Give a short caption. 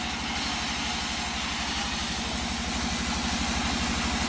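Large vertical bandsaw running steadily with a low motor hum, its blade ripping lengthwise through a thick board of old teak.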